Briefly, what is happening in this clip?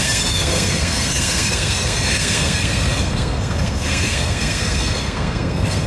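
Empty sugarcane cars rolling by behind a U.S. Sugar diesel locomotive, the wheels squealing in several steady high-pitched tones over a low rumble.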